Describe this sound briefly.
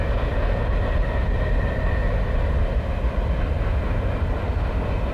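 A freight train's cars rolling away down the track, heard as a steady low rumble that slowly fades as the tail of the train recedes.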